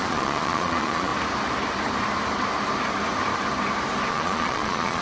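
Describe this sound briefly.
Fully automatic dhoop-batti making machine running with a steady mechanical hum and a faint whine.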